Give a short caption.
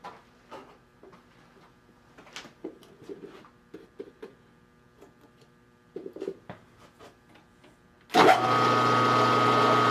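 A few light clicks of handling.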